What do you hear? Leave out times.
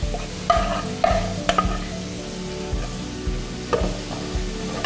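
Fish fillets frying in hot oil in a frying pan.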